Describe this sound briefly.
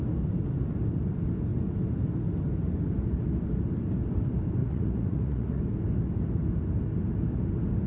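Airbus A330 airliner's twin jet engines at takeoff thrust, heard inside the cabin over the wing: a loud, steady deep noise through the takeoff roll, lift-off and initial climb.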